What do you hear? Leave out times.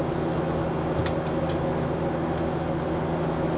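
Steady in-cabin drone of a Boeing 737-800 in flight: its CFM56 jet engines and the rush of air along the fuselage, with a low hum.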